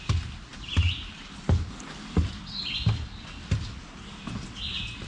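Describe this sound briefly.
A songbird chirping in short, repeated high phrases.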